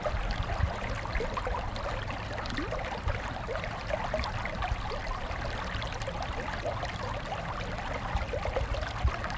Der Bach war an dieser Stelle Jahrzente verrohrt. Nun plätschert er wieder frei.
The creek was piped at this point decades. Now he splashes freely again.